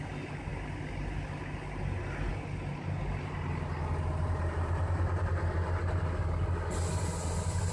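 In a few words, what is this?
truck crane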